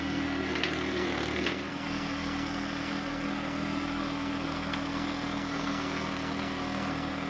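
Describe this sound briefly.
John Deere 1025R compact tractor's three-cylinder diesel engine running steadily while the loader-mounted stump bucket is pushed through the soil digging a trench.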